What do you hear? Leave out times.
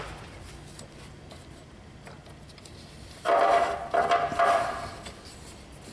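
Hands working the serpentine belt off the engine's pulleys, with scattered rubbing, scraping and light metallic clatter of tools, in three short spells.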